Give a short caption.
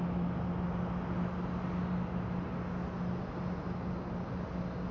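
Jet engines of a taxiing Airbus A320 running at low taxi power: a steady hum with a low drone.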